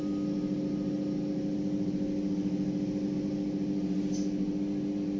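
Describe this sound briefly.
A steady mechanical hum.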